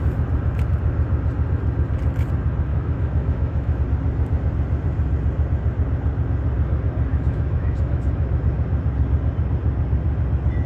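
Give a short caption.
A red-and-silver commuter train rolling past with a low rumble and several steady whining tones.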